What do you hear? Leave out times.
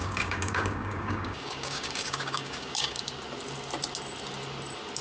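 Kitchen knife cutting sweet peppers into strips on a wooden cutting board.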